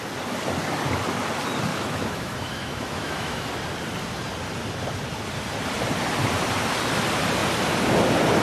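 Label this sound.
noise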